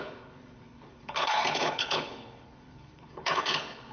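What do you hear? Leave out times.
A wrench tightening a loose blade guide wheel on a Wood-Mizer LT35 sawmill.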